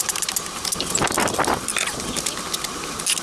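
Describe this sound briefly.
Bricklaying trowel clinking and scraping against engineering bricks and mortar, with many sharp taps and knocks as bricks are bedded and tapped down.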